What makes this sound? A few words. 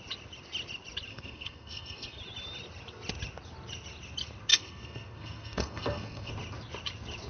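guineafowl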